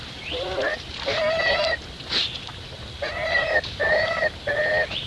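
Infant macaque crying: about five short, high, wavering calls, two in the first two seconds and then three in quick succession around the middle.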